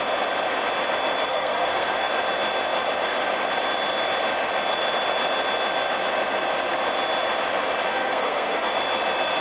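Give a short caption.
Diesel locomotives idling at a station platform: a steady engine drone with a constant high-pitched whine over it.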